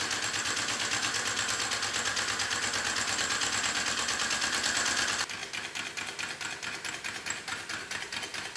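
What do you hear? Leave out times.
Homemade single-cylinder steam engine, built from sewing machine parts, running fast with a rapid, even chuffing tick and a steady hiss.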